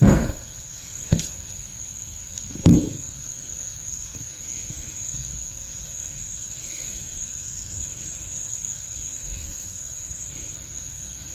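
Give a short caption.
Crickets chirring steadily at a high pitch.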